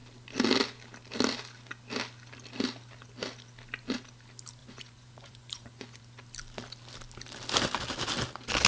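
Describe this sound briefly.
Close-up chewing of hard, crunchy pretzel pieces.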